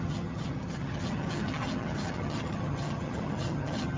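A 3/8-inch socket ratchet clicking in short, irregular runs as a bolt on a lower engine mount is unscrewed, over a low steady rumble.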